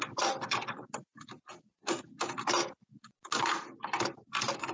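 Irregular clicking and clattering of hard parts of a sewing machine being handled and worked on by hand, in several short bursts.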